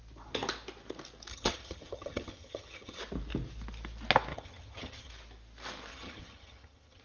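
Plastic shrink-wrap crinkling and tearing as it is pulled off a trading-card box, with scattered clicks and taps of the cardboard box and lid being handled; one sharper tap comes about four seconds in.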